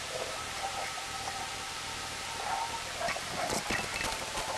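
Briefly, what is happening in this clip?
Steady hiss and crackle from a wireless collar camera's radio audio link, with scattered short clicks and scrapes.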